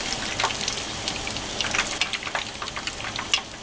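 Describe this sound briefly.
Battered leaves deep-frying in a pan of hot oil.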